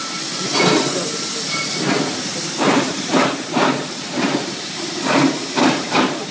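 Steam locomotive running along the track: a steady hiss of steam, with exhaust chuffs about every half second from about two and a half seconds in.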